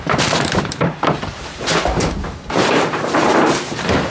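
Handling noises as shopping bags and clothes are pulled about on a desk: a run of knocks and clicks, a dull thump about two seconds in, and a stretch of rustling near the end.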